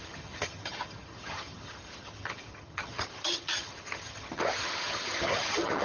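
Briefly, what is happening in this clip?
Handling of the electric unicycle's plastic top shell as it is worked loose.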